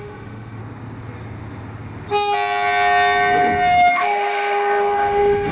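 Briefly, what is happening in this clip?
Ouigo double-deck high-speed train sounding its horn: a brief note.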